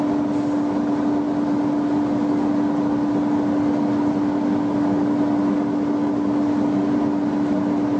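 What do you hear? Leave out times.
Fiber-opening and pillow-filling machinery running steadily, a constant mechanical hum with one strong steady tone.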